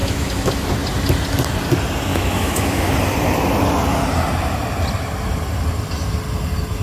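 A van passing close by on the road, its tyre and engine noise swelling to a peak near the middle and fading, over a steady low rumble.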